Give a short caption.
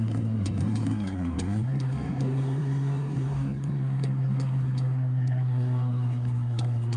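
Nissan 240SX's swapped RB25DET turbocharged straight-six, heard loud from inside the cabin while driving.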